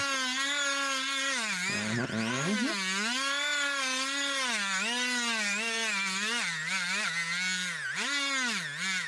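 Dremel Stylo rotary craft tool running as its bit grinds into a masking-tape sculpture. Its whine keeps sagging in pitch and recovering as the bit is pressed in and eased off, with a deep dip about two seconds in and several quick dips near the end.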